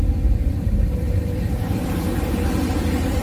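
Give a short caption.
Boosted 408 cubic-inch LS V8 with a stage 2 cam idling steadily at operating temperature, with a faint steady whine over the low engine note.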